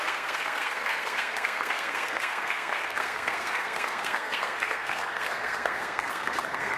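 Audience applauding steadily, a dense patter of many hands clapping, dying away near the end.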